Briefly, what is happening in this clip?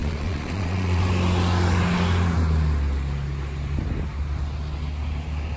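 Hybrid city bus driving past.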